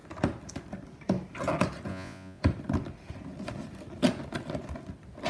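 Doll packaging being handled and opened: irregular clicks, taps and light scrapes, with a sharper click near the end.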